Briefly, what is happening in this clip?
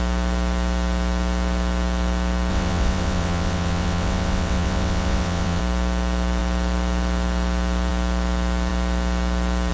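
Steady electrical mains hum with a layer of hiss, unchanging throughout and with no voice: the noise of a recording chain whose lecture audio was never captured.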